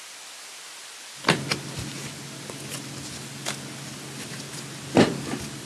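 Clicks and taps of trading cards and plastic card holders being handled at a desk: a sharp click about a second in, a few light ticks, then a louder click about four seconds later, over a low steady hum.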